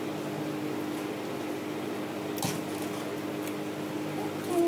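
Steady machine hum, like a fan or air-conditioning unit running, with a single light clink about two and a half seconds in and a brief low tone near the end.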